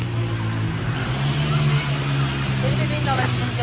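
A steady, low engine hum from a motor vehicle running nearby, holding one pitch throughout.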